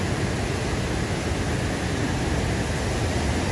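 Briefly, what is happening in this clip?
Steady rush of waterfall cascades pouring into a pool, an even hiss with no breaks.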